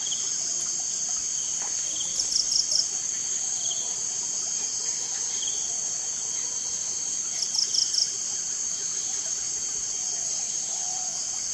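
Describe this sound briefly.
Insects chirring in a steady high trill.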